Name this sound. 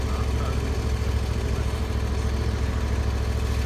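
lawn mower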